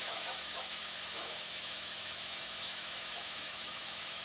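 Onion and garlic paste sizzling steadily in hot oil in a frying pan while it is stirred with a wooden spatula, over a steady low hum.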